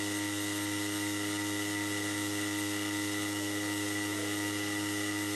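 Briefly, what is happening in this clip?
Smart Dentin Grinder running its cycle on extracted teeth.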